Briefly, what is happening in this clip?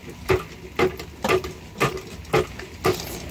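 Steady rhythmic knocking.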